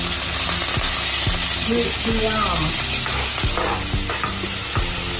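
Chopped vegetables sizzling steadily as they fry in hot oil in a pan, with scattered sharp knocks and scrapes of a wooden spatula against the pan and chopping board as they are pushed in and stirred.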